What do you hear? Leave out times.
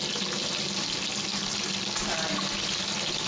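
A steady crackling hiss like sizzling from a stainless steel pot, with scattered clicks and a few louder knocks as gloved hands stir in it and lift out a soaked cloth.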